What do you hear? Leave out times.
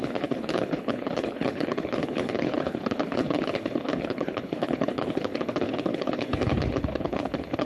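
Fireworks going off: a continuous dense crackling and hiss from fountains and crackling star effects.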